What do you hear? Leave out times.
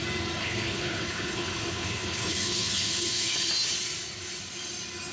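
Two CN diesel freight locomotives sound their air horn for the crossing.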